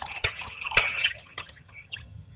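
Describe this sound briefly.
Liquid with mango peels poured from a pan through a steel mesh strainer into a steel bowl, splashing and dripping, with scattered clicks and knocks.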